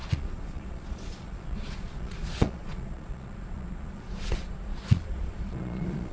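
Handling sounds of an iPad in a silicone case being turned from portrait to landscape and set back on its stand: soft rubbing with four sharp little taps and clicks.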